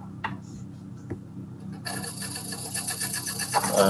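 A small fully 3D-printed brushed electric motor, with a copper-tape commutator, starts running about halfway through. It makes a faint, fast, steady ticking whirr.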